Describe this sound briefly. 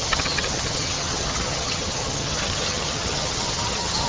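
Autumn forest ambience.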